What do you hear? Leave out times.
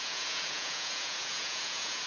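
Shielded metal arc welding with cellulosic stick electrodes on a steel pipe joint, two arcs burning at once: a steady, loud hiss of the welding arcs with no pause.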